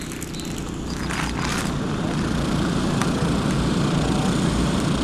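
A steady low mechanical drone that grows slowly louder, with a few faint clicks.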